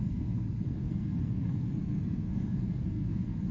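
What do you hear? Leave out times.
Steady low cabin noise of a jet airliner in flight, the engines and rushing air heard from inside the cabin.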